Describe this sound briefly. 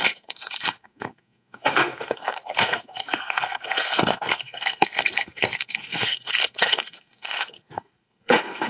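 Plastic shrink wrap being torn and crinkled off sealed trading-card boxes, with card packs rustling and clicking as they are pulled out and stacked.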